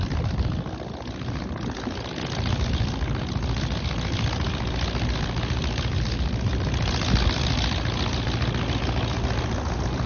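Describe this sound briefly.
Hino V8 diesel engine of a paddy-field tiller tractor running, deep and steady.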